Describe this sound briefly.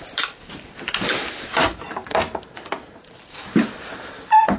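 Quick-Grip one-handed bar clamps clicking and knocking as they are handled, set across a freshly glued chair back and squeezed tight, in irregular clicks with quiet gaps between.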